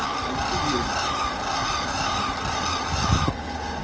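A 200-watt friction-drive electric bicycle motor running under load, its roller driving against the rear tyre with a steady whine and rasping rub. The whine cuts out about three and a half seconds in, just after a couple of low knocks.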